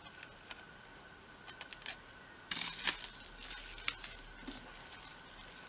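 Plastic shrink-wrap film being slit with a utility knife and pulled off an album: a few light clicks, then a louder crinkling rustle about three seconds in.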